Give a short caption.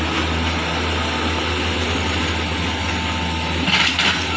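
Diesel engines of a Hitachi mini excavator and a loaded dump truck running steadily under load as the excavator's bucket pushes the truck through mud, with a low drone and a few knocks.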